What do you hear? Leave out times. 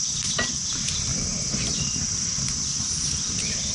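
Steady high insect chorus.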